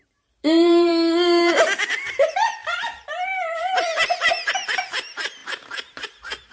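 A woman holds a long steady vowel sound for about a second, then laughs hard for about five seconds.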